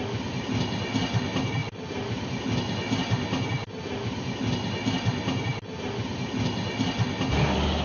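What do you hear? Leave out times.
A DEMU (diesel-electric multiple unit) passenger train running along the track, its wheels clicking over the rail joints.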